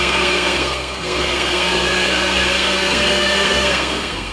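Small electric food processor running, chopping shelled peas with ricotta and Parmesan into a chunky purée; its motor dips briefly about a second in, then runs on and winds down near the end.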